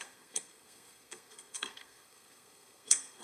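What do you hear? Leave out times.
Small metallic clicks and clinks as a connecting rod and its bearing cap are worked off a motorcycle crankshaft's crankpin and set down.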